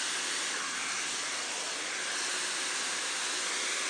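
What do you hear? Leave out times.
Handheld hair dryer blowing steadily as hair is blow-dried.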